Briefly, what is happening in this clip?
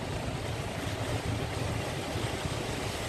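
Mahindra Bolero's diesel engine running steadily at low speed while the SUV wades through a flooded street, with floodwater swishing and splashing around its wheels and body.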